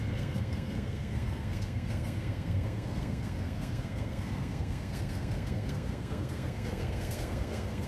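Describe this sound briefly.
Freight wagons of a diesel-hauled train rolling past close by: a steady rumble of steel wheels on rail with clickety-clack over the rail joints.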